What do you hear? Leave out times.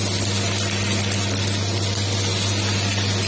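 Breadcrumb-coated chicken strips sizzling in hot vegetable oil in a frying pan.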